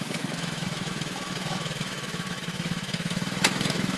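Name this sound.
small engine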